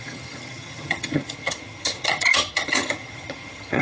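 RCA RP190 automatic 45 rpm record changer cycling between records: a quick run of mechanical clicks and clatter, then a thump near the end as the changer completes its cycle, over a low steady hum.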